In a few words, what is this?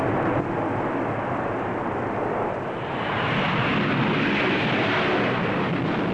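jet engine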